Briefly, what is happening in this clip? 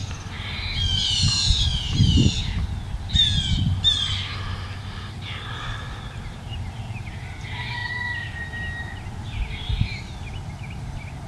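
Birds calling outdoors at dawn.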